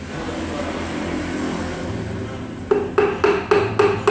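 Hammer handle tapping a piston down through a ring compressor into the engine block's cylinder bore: a quick run of about seven sharp taps that starts roughly three seconds in.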